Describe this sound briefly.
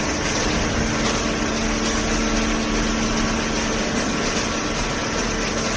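A hydraulic cardboard baler line with its feed conveyor running: a steady machine hum from its motor and hydraulic pump, with a few held tones.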